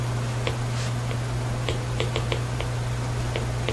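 Stylus tapping and clicking on a tablet screen during handwriting: light, irregular clicks, several a second at times, over a steady low hum.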